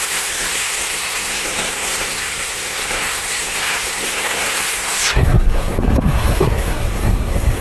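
A steady hiss for about six seconds, then a low, uneven rumble with a few sharp knocks.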